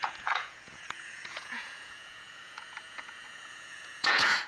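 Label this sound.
staple gun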